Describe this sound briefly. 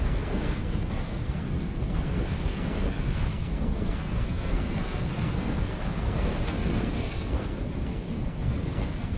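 Wind buffeting an action camera's microphone as a toboggan slides fast down a packed-snow track, with the runners scraping over the snow. The rush surges up and down as the sled speeds along.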